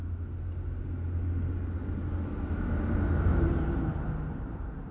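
A steady low rumble that swells to a peak about three seconds in, then fades.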